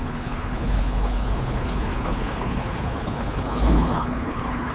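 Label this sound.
siren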